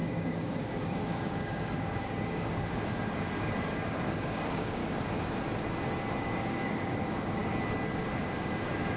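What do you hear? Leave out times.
Helicopter in flight heard from inside the cabin: a steady loud drone of engine and rotor, with several steady whining tones above it.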